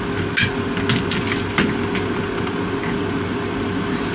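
A few sharp clicks and small scrapes of a screwdriver tip poking at a lump of solder on a kettle's circuit board, trying to knock it loose. The loudest click comes about half a second in and another just before the end, over a faint steady hum.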